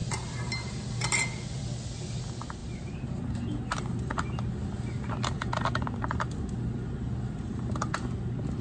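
A spoon clinking against ceramic coffee mugs, then scattered sharp clinks and knocks of crockery as a plate is handled on a stone countertop, over a steady low hum.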